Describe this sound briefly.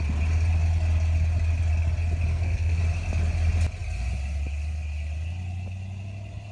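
1979 Chevrolet C10's 350 small-block V8 running through headers and Flowmaster street mufflers.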